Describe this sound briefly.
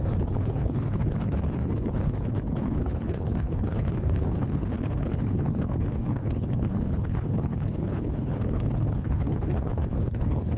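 Harley-Davidson V-twin motorcycle engine running at road speed, mixed with heavy wind noise on the microphone.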